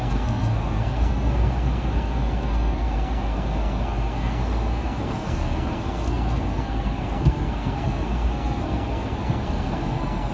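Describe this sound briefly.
Steady low rumble of a car's engine and tyres heard from inside the cabin while driving in traffic.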